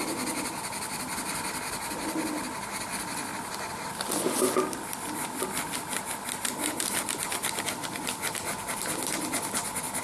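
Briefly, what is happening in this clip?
Coloured pencil shading on paper with light pressure in small circular strokes: faint, soft, regular scratching.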